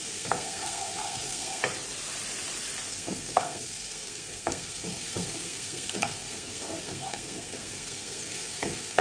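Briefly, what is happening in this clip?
Chopped onions sizzling in hot oil in a nonstick kadai while a spatula stirs them, scraping and knocking against the pan at irregular moments. The onions are being sautéed on a high flame to a light brown.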